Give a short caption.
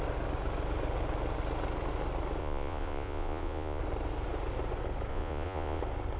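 Helicopter rotor and turbine engines running steadily and loud.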